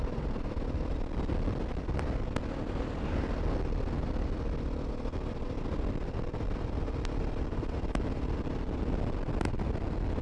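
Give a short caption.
Dirt bike engine running at a steady cruise on a gravel road, with heavy wind rush on the helmet microphone and a few sharp ticks scattered through.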